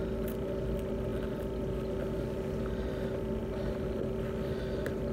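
A faint, steady hum with a few low tones, with a sharp click about three and a half seconds in and a smaller one a second later, as hands handle a pair of Salomon trail-running shoes.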